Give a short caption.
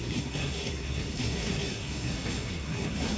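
A train's cars rolling past on the rails with a steady, loud rumble.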